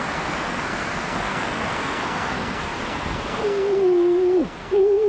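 Rushing flow of river water over rocks. Near the end a man gives a drawn-out 'ooooh' call in two held notes, each dropping in pitch as it ends, the second one wavering.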